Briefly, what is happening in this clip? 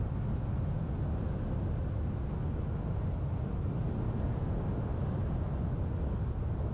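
A car driving, heard from inside the cabin: its engine and tyres make a steady low rumble of road noise.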